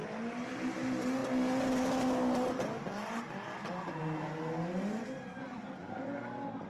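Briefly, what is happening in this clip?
A car drifting: its engine revs hard, rising and falling again and again, over tyre squeal and skidding.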